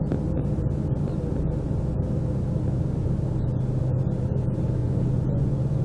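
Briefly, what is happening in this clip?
Steady low hum of an idling car engine, heard from inside the parked vehicle.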